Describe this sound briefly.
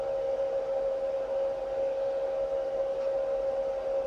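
A steady hum: one held tone with a fainter tone above it, over a light hiss.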